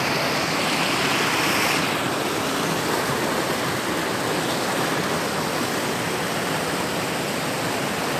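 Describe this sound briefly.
Small hillside stream cascading over rocks: a steady, loud rush of water close by.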